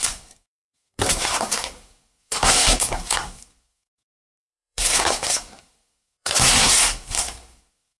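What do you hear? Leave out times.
Small book handled in separate foley takes.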